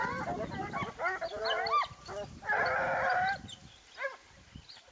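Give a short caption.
Hunting hounds baying in thick brush on a wild boar hunt.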